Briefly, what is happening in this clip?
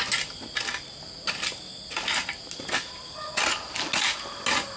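Metal hand tools working gravel, soil and mortar among concrete blocks.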